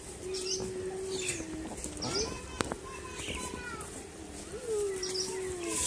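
A farm animal calling three times, each call rising then held steady for about a second, with birds chirping.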